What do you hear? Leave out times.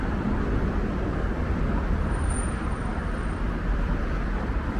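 Road traffic on a city street: cars and a city bus drive past with a steady rush of tyres and engines.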